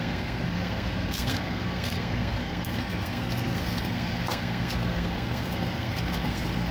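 Oil gently sizzling as a doughnut deep-fries in a stainless saucepan, with several light metallic clinks of tongs and a metal ring mold against the pan, the sharpest clink about four and a half seconds in.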